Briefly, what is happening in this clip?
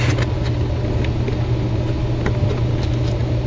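Scattered plastic clicks and knocks as a wiring connector and the surrounding trim are handled and pushed into place, over a steady low hum.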